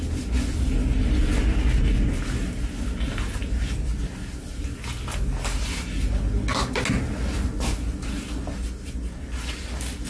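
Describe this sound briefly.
Hair-dye brush strokes through wet, dye-coated hair: soft, rustling strokes with a few sharp clicks from the brush and gloved hands.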